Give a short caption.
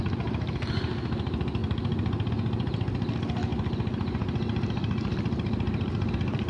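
An engine idling steadily, a low even drone that does not change.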